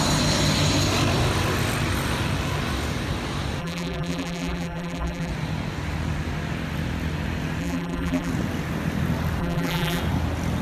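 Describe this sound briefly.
Airbus A320 jet passing low overhead with its gear down on approach.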